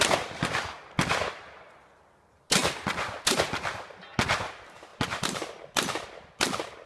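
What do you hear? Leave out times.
A shotgun fired rapidly in an IPSC stage run.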